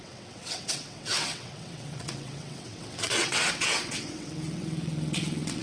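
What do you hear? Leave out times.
Cardboard box being packed by hand: short scratchy rustles and scrapes of cardboard flaps.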